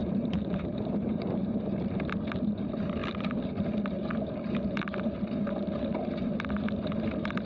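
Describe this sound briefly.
Steady wind rush on the microphone of a cyclocross bike ridden fast over bumpy grass. Frequent short clicks and knocks come from the bike jolting over the ground.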